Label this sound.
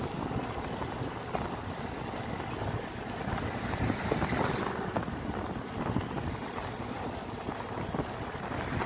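wind noise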